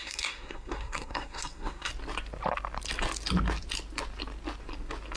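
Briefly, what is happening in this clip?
Close-miked mouth sounds of a person biting and chewing raw black tiger prawn meat: a dense, irregular run of wet clicks and smacks.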